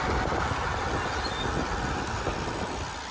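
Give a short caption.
Wind rushing over a bike-mounted camera's microphone, with road bike tyres running on asphalt while riding.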